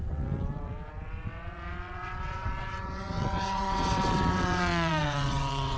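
Radio-controlled model airplane's engine and propeller droning as the plane flies by. It grows louder, then drops in pitch about four and a half seconds in as it passes. Wind rumbles on the microphone throughout.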